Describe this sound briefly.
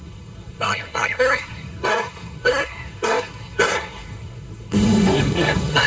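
Bus's Basuri telolet horn playing a tune of quick tooting notes, one after another at changing pitches, over the low rumble of traffic and motorbikes.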